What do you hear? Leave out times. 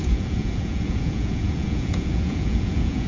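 Cabin noise of a Boeing 737-900ER taxiing: a steady low rumble from its CFM56-7B engines at taxi thrust and the roll along the taxiway, heard from inside the cabin, with a faint steady whine above it.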